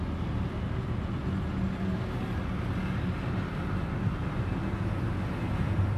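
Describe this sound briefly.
Diesel-electric locomotive approaching slowly with a passenger train.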